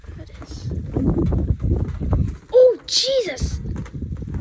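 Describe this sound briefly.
Close thunder with rain falling.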